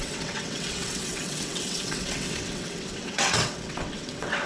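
Breaded fish frying in hot oil in a skillet, a steady sizzle, with two sharp clacks about three and a half seconds in.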